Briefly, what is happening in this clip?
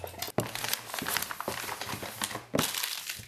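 Dog feeding from a ceramic bowl.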